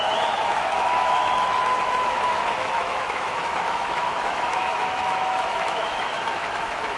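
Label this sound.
audience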